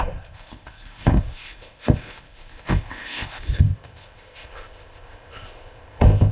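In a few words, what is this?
circular saw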